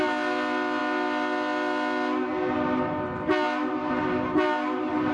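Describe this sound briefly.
Ship horn blasts.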